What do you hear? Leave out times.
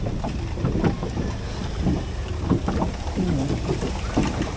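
Wind buffeting the microphone as a steady low rumble, with irregular rustling, crackling and knocks as hands push through and pull at water hyacinth leaves beside a small wooden boat.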